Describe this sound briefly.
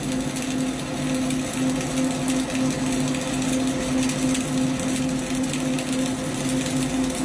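Flux-cored arc welding with CO2 shielding gas: the arc crackles and sputters steadily and without a break as a vertical bead is run, over a steady low hum.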